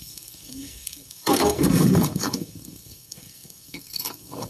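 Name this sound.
scraping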